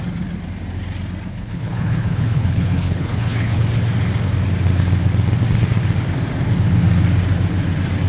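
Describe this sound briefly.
KiwiRail freight train's diesel locomotives running under way.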